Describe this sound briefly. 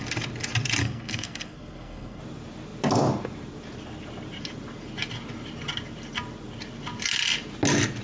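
Small clicks and taps of a Wera screwdriver and bit being fitted together and turned to back a screw out of the white plastic housing of an IKEA TRETAKT smart plug, with a few sharper knocks of tool and plug being handled.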